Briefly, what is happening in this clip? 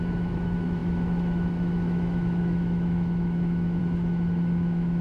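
Boeing 737-800's CFM56-7B jet engines running at low power on the ground, heard from inside the cabin as a steady drone with a low hum and a faint high whine.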